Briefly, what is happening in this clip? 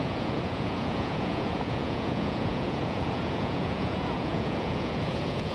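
Whitewater rapids rushing steadily over rocks, a constant full noise of fast, broken water.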